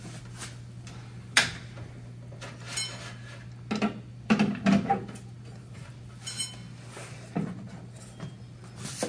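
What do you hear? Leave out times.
Hands fitting a headlamp unit and its metal retaining ring into a car's headlight pod: scattered clicks, taps and rattles of metal and plastic parts.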